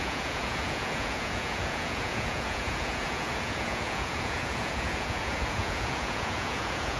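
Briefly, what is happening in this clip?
Steady rushing of water cascading down the granite walls of the 9/11 Memorial reflecting pool.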